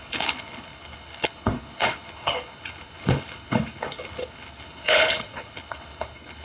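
Scattered clicks and taps of hands handling small objects right by the phone's microphone, with one louder knock about four and a half seconds in.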